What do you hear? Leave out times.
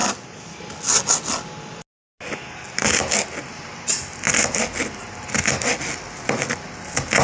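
Kitchen knife chopping ginger, garlic and spring onions on a white cutting board.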